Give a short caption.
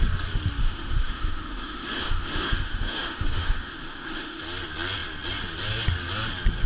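Kawasaki KDX200's two-stroke single-cylinder engine being ridden hard, its pitch rising and falling again and again as the throttle is worked and shifted through the trail's turns.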